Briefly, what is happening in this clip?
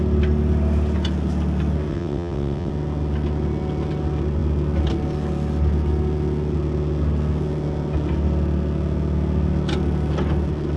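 Excavator's diesel engine running at a steady speed.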